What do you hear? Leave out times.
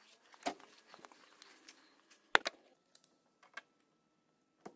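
Scattered clicks and light knocks from something being handled.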